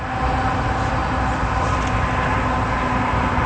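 Canadian Pacific freight train's diesel locomotives running in the distance: a steady low rumble with a faint, even engine hum.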